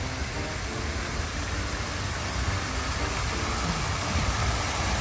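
Water pouring steadily as a sheet from a stone-wall water feature, a constant rushing hiss of falling water.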